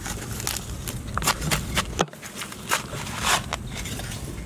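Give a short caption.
Small hand hoe chopping into and scraping wet clay soil, a run of irregular short knocks and scrapes.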